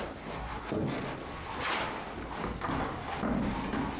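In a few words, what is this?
shovel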